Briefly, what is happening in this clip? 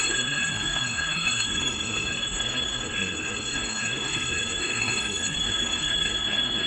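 Railway level-crossing warning bell ringing continuously while the wagons of a freight train roll past with a steady rumble.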